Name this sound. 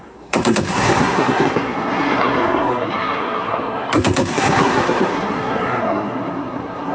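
machine gun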